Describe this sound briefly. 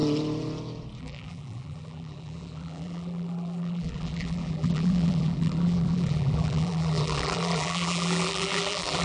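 Rally car engines working hard on a special stage, the revs rising and falling again and again through gear changes as one car passes and fades.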